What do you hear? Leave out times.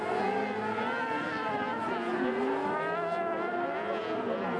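Several carcross buggies' motorcycle engines revving high while racing together. Their notes overlap, rising and falling as they change gear.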